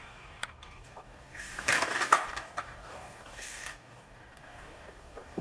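Handling noise inside the CNC router's enclosure: a loud cluster of rustles and knocks about one to two seconds in, a softer rustle, then a short clatter near the end as a hand reaches in toward the carved workpiece on the machine bed. The router's spindle is not running.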